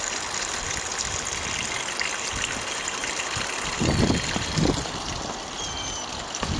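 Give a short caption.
Small garden pond fountain splashing steadily, fed by a pond pump.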